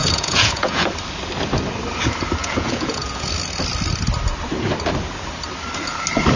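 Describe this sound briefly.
Steady low rumble with many scattered clicks and knocks, the noise of fishing gear being handled aboard a boat.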